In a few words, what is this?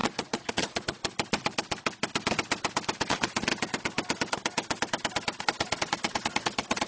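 Gatling gun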